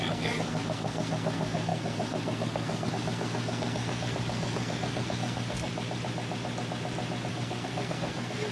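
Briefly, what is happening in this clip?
Chevrolet pickup's engine idling steadily.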